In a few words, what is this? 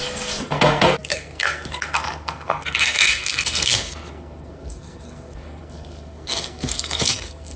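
eating crunch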